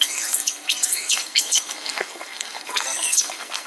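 Baby pig-tailed macaque squealing: a rapid run of short, high-pitched squeaks, some wavering up and down in pitch.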